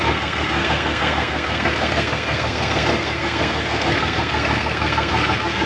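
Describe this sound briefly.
Combine harvester's six-cylinder turbocharged Mercedes diesel engine running steadily at close range, with two brief breaks in the sound.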